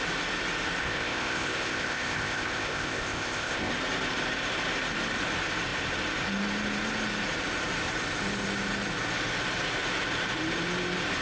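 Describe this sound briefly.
Steady road and engine noise from a motorcade of vehicles driving past, with no sirens.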